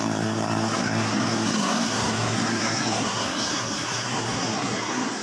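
A motor vehicle's engine running with a steady hum that fades away near the end.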